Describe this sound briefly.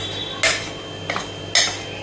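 A metal spoon clinking lightly against a small stainless-steel bowl while it turns a ball in thin batter: about seven short, irregularly spaced clinks.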